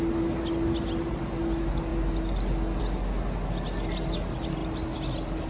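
Steady outdoor background with a low rumble and a faint hum tone throughout. A few faint high ticks are scattered over it, with a brief tinkle about four and a half seconds in.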